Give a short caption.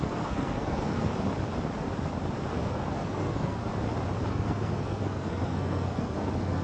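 Motorcycle engine running at a steady cruising speed, a constant low hum under heavy wind noise on the action camera's microphone.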